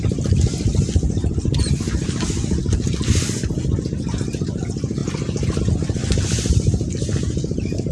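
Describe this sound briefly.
Wind buffeting the microphone over open sea.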